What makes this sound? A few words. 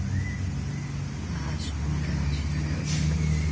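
engine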